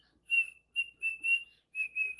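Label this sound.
whistling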